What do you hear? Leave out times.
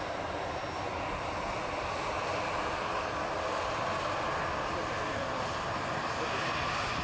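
Aircraft engines running at an airport: a steady, fairly loud rushing noise.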